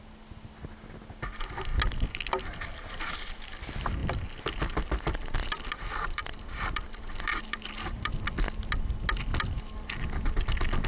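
Close handling noise on the foam RC plane's onboard camera: crunching snow, knocks and rustling as gloved hands grab the plane and lift it out of the snow, starting about a second in. Its propeller is stopped, so no motor is heard.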